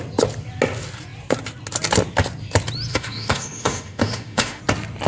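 Wooden pestle pounding minced herring paste in a metal pot: a steady run of dull knocks, about three a second, as the raw fish is worked into fish-cake paste.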